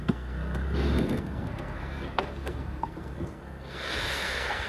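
A sharp click as the TVS Ntorq scooter's seat is pressed down and latched shut, with a second, lighter click just after. A low steady rumble runs underneath, and a brief rushing noise comes about four seconds in.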